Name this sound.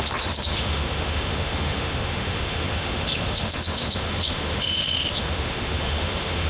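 bird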